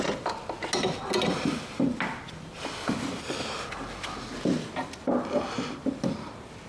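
Irregular clicks, clunks and scraping of a new engine mount being worked into place by hand against its metal bracket in the engine bay.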